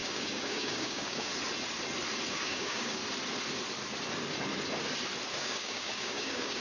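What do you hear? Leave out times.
Freight train rolling by on the rails: a steady, unbroken noise of wheels on track.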